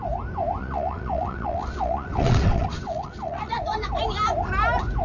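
Siren wailing in fast, even up-and-down sweeps, about two a second. A brief rush of noise comes about halfway, and high rising cries join in near the end.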